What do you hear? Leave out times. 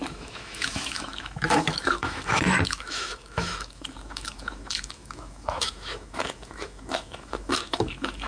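Close-miked chewing and crunching of a spicy Thai horseshoe crab egg salad, in many short crisp bites.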